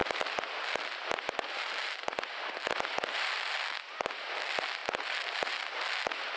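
Fireworks display: a dense, continuous crackle from glittering white star bursts, with many sharp bangs scattered through it. The crackle dies away shortly before the end.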